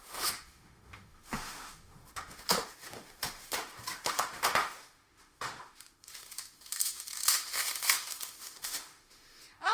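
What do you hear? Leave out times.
Plastic wrapping on a trading-card box crinkling and tearing as it is stripped off, with irregular rustles and sharp clicks of the box and cards being handled.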